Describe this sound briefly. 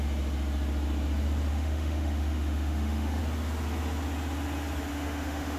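Early Ford Bronco's carbureted engine idling steadily, warming up just after a cold start following about three months of sitting.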